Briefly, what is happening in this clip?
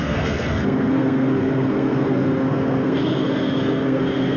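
Steady, loud machine hum with a low droning pitch.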